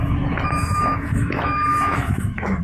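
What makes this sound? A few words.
reversing alarm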